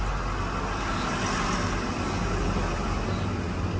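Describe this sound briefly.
Steady outdoor background noise: a low rumble with a hiss above it that holds even throughout, with no distinct events.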